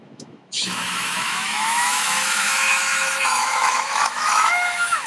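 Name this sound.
chainsaw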